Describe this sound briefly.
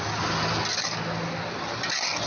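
A shovel scraping and chopping through a heap of gravel and cement on a paved road as the mix is turned, in short scrapes and knocks. Motor vehicle engines run in the street behind it, louder now and then.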